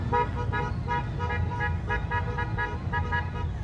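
A horn beeping in quick short toots of one steady pitch, about four a second, over the low rumble of motorcycles riding slowly.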